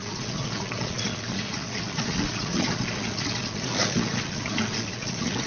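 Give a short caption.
Reef aquarium water circulating: a steady trickling, splashing wash of water with a low steady hum beneath.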